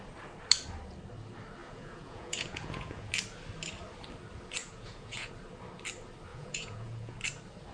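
Irregular small sharp clicks of small parts being worked by hand: a new rubber seal being pushed into a metal espresso machine steam wand tip, a dozen or so ticks with the loudest about half a second in.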